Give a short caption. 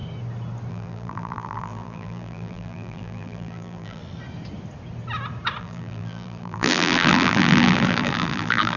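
Eastern wild turkey toms gobbling, each gobble a fast run of notes.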